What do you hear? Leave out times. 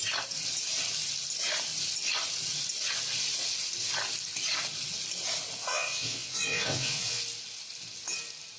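Potato cubes frying in oil in a metal kadai: a steady sizzle, with the spatula scraping and tapping against the pan as they are stirred.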